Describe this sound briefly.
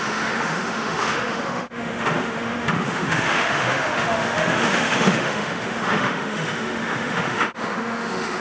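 Tracked excavator's diesel engine running steadily under load as its arm pulls down a wood-frame building, with cracking and splintering timber and clattering debris, several sharp cracks standing out.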